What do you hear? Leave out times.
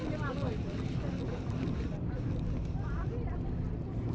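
Steady low rumble of wind buffeting the microphone over open water.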